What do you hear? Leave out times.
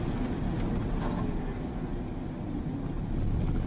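Car driving at highway speed, heard from inside the cabin through a dash camera: steady road and wind noise with a low rumble.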